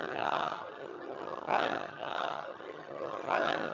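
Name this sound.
crowd chanting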